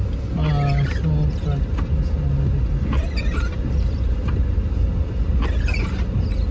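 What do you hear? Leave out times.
Steady low rumble of a car driving, heard from inside the cabin, with its tyres running on a snow-packed street.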